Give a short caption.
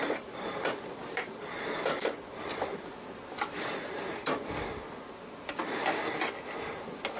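A screwdriver at work while the top cover of a PC case is fitted and screwed down: irregular sharp clicks and taps of metal parts, with short scrapes between them.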